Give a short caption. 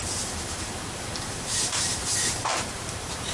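Hands handling and stretching a thick rubber bike-mount strap, short scuffing and rubbing sounds that come and go, with a few sharper rubs late on, over a steady low hum.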